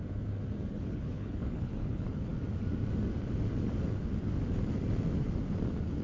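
SYM Maxsym TL 508 maxi-scooter's 508 cc parallel-twin accelerating at full throttle. After about a second its engine note is buried under wind rushing over the helmet-mounted camera, which grows steadily louder as speed builds.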